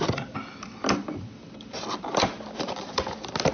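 Hands handling and picking at a cardboard box, making scattered clicks, taps and scraping rustles, the sharpest about two seconds in.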